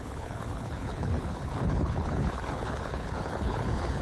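Heavy rain falling steadily, with a louder low rumble about two seconds in.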